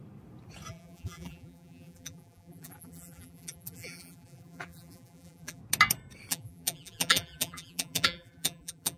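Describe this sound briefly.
Steel bearing-puller parts clinking and tapping against the front axle housing bore and its old needle bearing.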